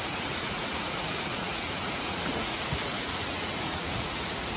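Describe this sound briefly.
Heavy rain pouring down hard in a steady, even downpour.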